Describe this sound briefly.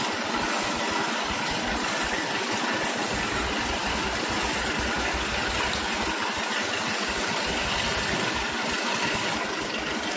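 Asphalt paver and dump truck engines running steadily while paving a road.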